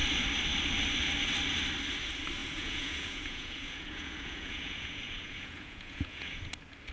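Snowboard sliding over snow, a steady hiss from the board mixed with wind on the microphone, growing fainter from about halfway. Near the end come a few short knocks and thumps.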